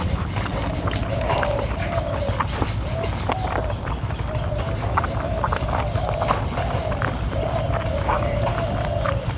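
Close-miked chewing and lip-smacking while eating fatty pork belly by hand, a steady run of sharp wet mouth clicks. A repeated wavering call sounds in the background throughout.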